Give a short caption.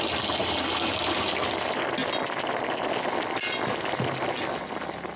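Tap water running into a plastic pitcher while a metal spoon stirs mashed roasted ripe plantain, with a few sharp knocks of the spoon against the pitcher.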